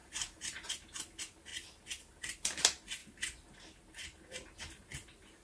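Kitchen knife scraping the skin off a potato, a quick run of short, soft rasping strokes about three a second. The strokes pause briefly and stop a little more than halfway through.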